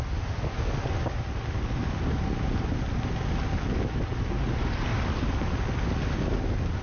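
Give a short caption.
Strong, steady wind buffeting on the camera's microphone from riding a kickbike fast downhill.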